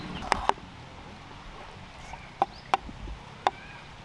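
Knife cutting vegetables on a cutting board: about six sharp, separate knocks of the blade, spaced unevenly over a quiet background.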